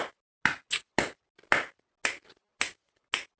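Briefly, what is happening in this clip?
Mouthful of blender-crushed snowy ice being chewed.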